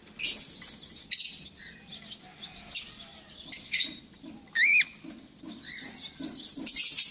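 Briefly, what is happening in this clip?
Cockatiels chirping and calling in an irregular stream of short calls, some of them rising-and-falling whistles.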